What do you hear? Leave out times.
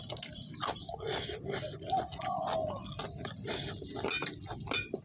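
Close-miked eating sounds of a man eating spicy chicken-feet salad with his fingers: chewing, lip smacks and sharp clicks, with small clinks of fingers on the steel tray. A steady high insect drone sounds underneath.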